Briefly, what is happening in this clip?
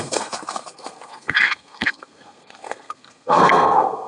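Footsteps crunching and scuffing on gravel and brush.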